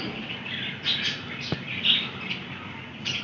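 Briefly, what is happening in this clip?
Birds chirping in the early-morning dawn chorus: scattered short, faint chirps.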